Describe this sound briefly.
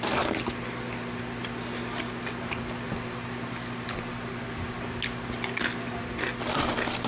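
A person chewing and biting food close to the microphone, with scattered crisp crunches and wet mouth clicks.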